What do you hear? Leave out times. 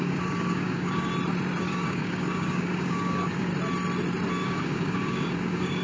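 Volvo crawler excavator's diesel engine running steadily under load while its warning alarm beeps over and over at an even pace, as it lifts and carries a portable site cabin on chains.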